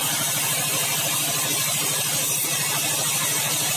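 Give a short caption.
A large vertical band sawmill running steadily, its drive and blade giving an even mechanical hum and whir.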